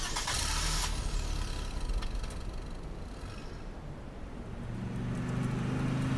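Car engine started: the starter cranks for about a second, then the engine catches and runs with a low rumble. A low steady hum comes in near the end.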